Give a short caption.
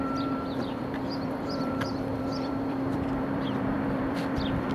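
A steady low mechanical hum.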